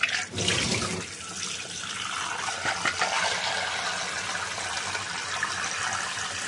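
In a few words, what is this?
kitchen sounds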